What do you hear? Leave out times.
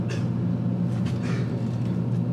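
A steady low machine hum, with scattered light clicks and knocks of things being handled.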